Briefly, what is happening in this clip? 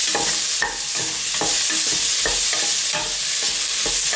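Cauliflower, bell pepper and onion sizzling in hot oil in a metal pan while being stirred, the utensil clacking and scraping against the pan many times.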